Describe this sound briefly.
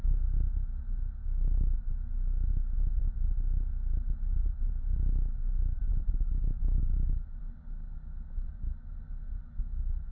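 Heard from inside the cabin.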